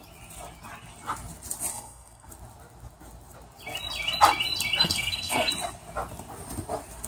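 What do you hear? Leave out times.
A dog playing with a toy on grass and sand, with scuffling, chewing and light knocks.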